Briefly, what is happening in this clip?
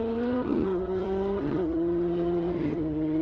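Honda Hornet 600 inline-four motorcycle engine pulling under acceleration.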